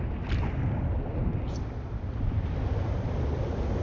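Whitewater rushing and splashing around a raft in a rapid, with wind buffeting the microphone. Two short splashes stand out, about half a second and just under two seconds in.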